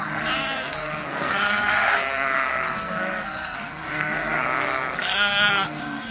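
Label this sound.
goat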